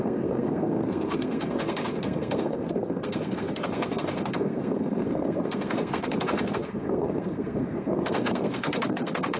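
A wooden block tapping sheet-metal roof flashing to fold it over the edge of a steel box section. It comes in rapid runs of light taps with short pauses between them, over a steady low rush.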